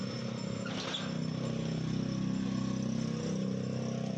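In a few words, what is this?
motorcycle engine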